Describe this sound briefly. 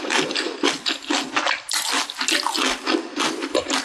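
A person chewing food up close to the microphone.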